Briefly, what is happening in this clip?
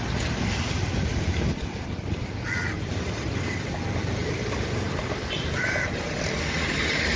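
Crows cawing.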